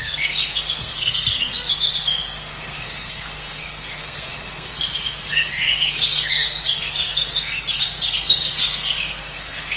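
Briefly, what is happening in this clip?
Small birds singing in woodland.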